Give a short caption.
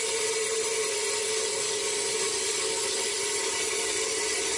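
Homemade vapor blaster running continuously: compressed air driving a water-and-abrasive slurry from the nozzle against a metal part, a steady hiss with a hum underneath.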